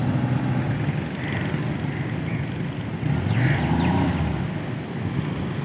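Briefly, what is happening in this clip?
Small hatchback's engine running as the car drives slowly away.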